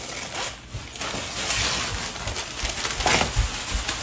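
Wrapping paper being ripped and crinkled by hand as a gift is unwrapped, in several tears, the longest about halfway through and another shortly before the end.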